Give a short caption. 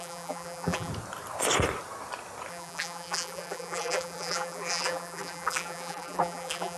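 Close-miked chewing of a person eating rice and curry by hand, with many irregular soft clicks and smacks.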